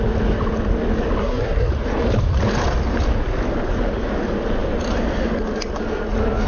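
Wind buffeting a bike-mounted camera's microphone with the tyre hum of a mountain bike rolling on pavement, a steady low rumble, with a sharp click about five and a half seconds in.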